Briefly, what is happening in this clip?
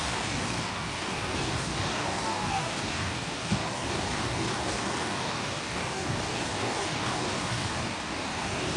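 Artificial waves in a wave pool breaking and washing up the shallow, sloping edge: a steady wash of surf.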